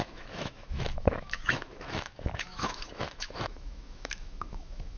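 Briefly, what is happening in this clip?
Close-miked eating sounds.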